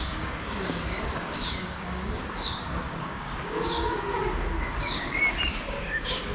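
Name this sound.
bird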